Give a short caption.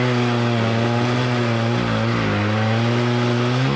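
Two-stroke petrol chainsaw cutting into a wooden log. The engine revs high and its pitch sags and recovers again and again as the chain bites into the wood. It eases off briefly a couple of times before cutting again.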